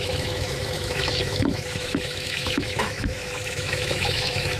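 Water sloshing in a bass boat's live well as a hand reaches in among the fish, with about five sharp knocks and splashes in the middle and a steady hum underneath.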